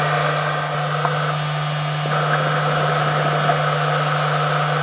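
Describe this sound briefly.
Steady low hum under a constant hiss, the running noise picked up by an underwater video camera.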